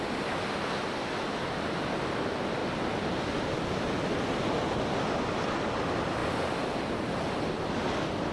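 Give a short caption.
Sea surf breaking and washing up a pebbly sand beach: a continuous rushing noise of waves with no pauses, swelling slightly now and then.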